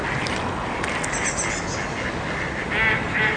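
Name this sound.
duck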